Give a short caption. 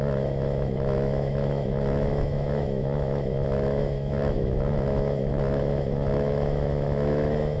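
Grom-clone minibike's small single-cylinder engine held at a steady pitch under throttle through a long wheelie, with wind rumble on the microphone.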